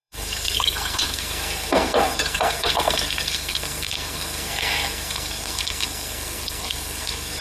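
Glasses and decanters clinking against each other as a drink is poured: a run of sharp clinks, a short soft pour, then a few more clinks near the end.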